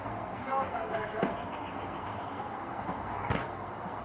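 Unintelligible voices calling out in the distance over a steady background hum, with a single sharp knock about three and a half seconds in.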